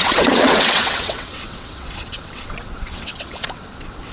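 Water splashing and sloshing at the surface beside a canoe for about a second, then dying away to faint trickles and drips.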